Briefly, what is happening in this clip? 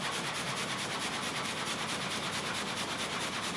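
Frame sawmill (gang saw) cutting a log: the blade frame moves up and down at 285 double strokes a minute while the corrugated feed rollers draw the log through. It makes a steady, unbroken sawing and clattering noise.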